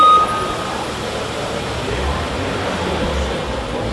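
A thin, steady high beep that stops within the first second, followed by quiet room noise with a faint low rumble starting about halfway through.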